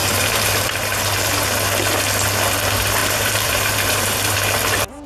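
Spinach chicken curry in a yogurt sauce simmering and sizzling in a pot on low heat: a steady hiss, with a single click about half a second in. It cuts off suddenly near the end.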